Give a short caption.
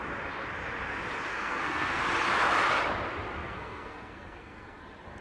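Rolls-Royce Trent 7000 turbofans of an Airbus A330-800 airliner on final approach, a steady jet roar that swells and fades several times.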